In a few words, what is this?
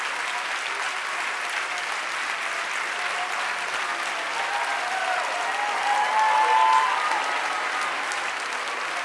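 applause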